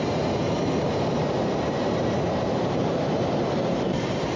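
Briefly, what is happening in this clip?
Loud, steady wind rush and road noise as a Sur-Ron Ultra Bee electric dirt bike runs flat out near its top speed, with a faint whine from the electric motor under it.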